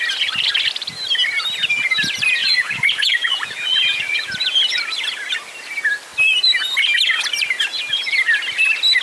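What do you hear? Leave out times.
Many birds chirping and chattering at once in a dense, continuous chorus of short notes.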